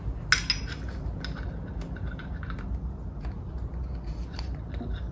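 Hand tools and metal engine parts clinking during mechanic work: one sharp clink about half a second in, then a few lighter clicks, over a steady low hum.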